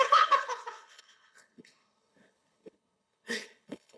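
A woman laughing, loudest in the first second and tailing off into breathy giggles, with one more short breathy laugh near the end.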